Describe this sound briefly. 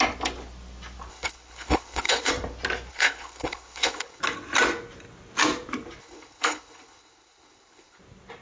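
Mechanical clicks and clacks of a Panasonic stereo cassette deck being loaded: a cassette tape handled and pushed into the open tray, the door snapped shut and buttons pressed.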